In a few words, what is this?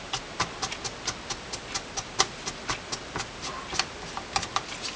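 star drag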